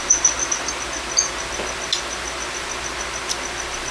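A cricket chirping, a faint, steady, high-pitched train of fast even pulses. A few soft clicks sound over it, the sharpest about two seconds in.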